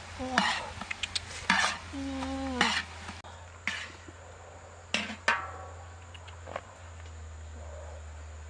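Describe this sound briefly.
Meat sizzling and being stirred in a large metal wok.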